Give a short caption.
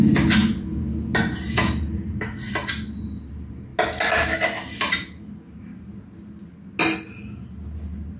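Steel spoon scraping and knocking against a steel mixer-grinder jar and a steel bowl as thick ground banana paste is scraped out.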